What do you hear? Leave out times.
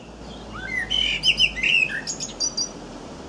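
Small songbird chirping: two short bouts of quick, high notes.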